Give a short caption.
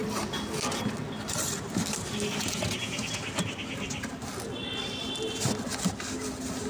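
Cardboard box and the boxed mop inside it being handled: scattered rustles, taps and knocks.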